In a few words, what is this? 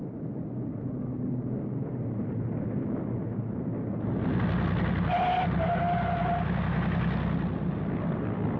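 aircraft engine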